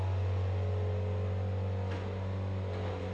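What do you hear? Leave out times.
John Deere skid steer's engine running steadily as the machine spreads bedding.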